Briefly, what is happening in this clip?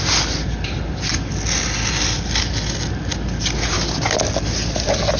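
X-Acto knife cutting through cardboard while the cardboard is flexed and handled to free a cut-out that is still caught on the back. Faint, scattered short scrapes and crackles over a low steady hum.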